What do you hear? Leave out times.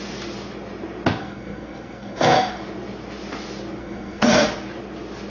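Plastic blender lid being pressed and knocked down onto a filled blender jar.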